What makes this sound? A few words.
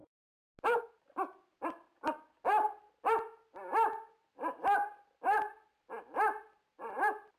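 dog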